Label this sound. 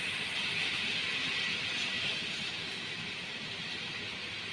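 train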